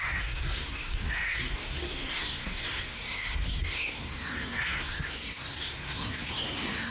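Crows cawing repeatedly in short separate calls, with some smaller birds chirping.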